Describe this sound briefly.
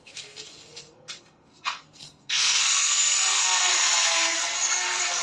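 A few light handling knocks.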